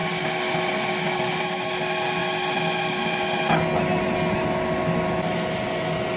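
ComMarker B4 fiber laser engraver running while it marks a halftone photo: a steady mechanical buzz and hiss with a few steady hum tones. The sound shifts about three and a half seconds in, and the highest hiss falls away soon after.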